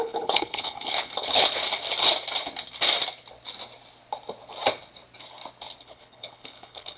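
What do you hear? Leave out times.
Plastic wrapper being torn and crinkled off a stack of Topps baseball cards, in irregular bursts.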